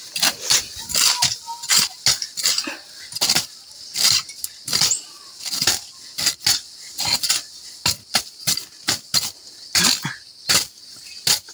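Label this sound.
hoe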